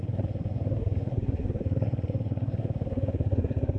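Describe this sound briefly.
ATV engine running at a low, steady speed as the quad is ridden slowly along a rough trail.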